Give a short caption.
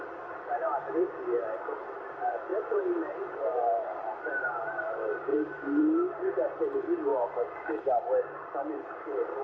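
Voice of a distant station coming through a Yaesu FT-450 transceiver's speaker on upper sideband in the 27 MHz CB band: thin, narrow-band speech over a steady bed of receiver hiss.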